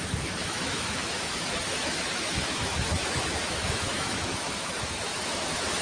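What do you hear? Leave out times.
Steady wash of surf on a stony shore.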